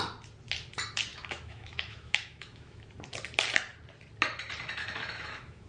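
Glass preserve jars being opened and spooned from: a run of sharp clicks and clinks from the lids and a metal spoon against the glass, then a scraping sound from about four seconds in as the spoon works through the preserves.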